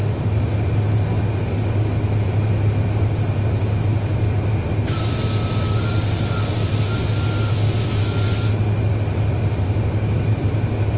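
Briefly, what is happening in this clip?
Cabin of a 2012 NABI 40-SFW transit bus with its Cummins ISL9 diesel engine running, a steady low drone throughout.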